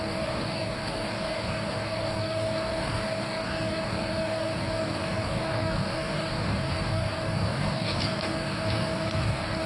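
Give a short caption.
Off-road 4x4 engine idling steadily, with a constant hum over a low rumble.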